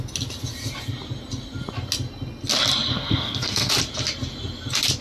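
A scattered series of short clicks and scrapes, the loudest a little past the middle, as fafda dough is pressed and worked by hand on a kitchen slab.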